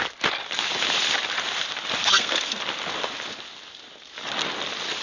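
Heavy canvas tarp rustling as it is handled and propped up on a wooden pole, with footsteps crunching on gravel and dry leaves. A brief rising chirp about two seconds in.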